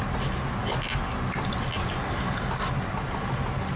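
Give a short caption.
A person eating chicken noodles close to the microphone, chewing mouthfuls, with scattered small clicks and smacks over a steady low hum.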